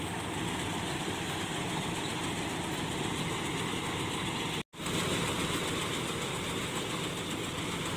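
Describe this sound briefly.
Kuldeep 932 combine harvester's diesel engine running steadily, a dense, even mechanical noise.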